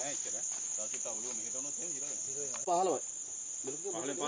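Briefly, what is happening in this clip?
A steady, high-pitched chorus of insects droning without a break.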